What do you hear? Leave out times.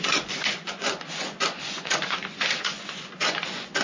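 Scissors cutting through a paper sewing pattern: many quick, irregular crisp snips and scraping paper noise, over a faint steady low hum.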